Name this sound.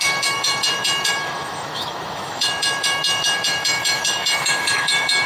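crossing bell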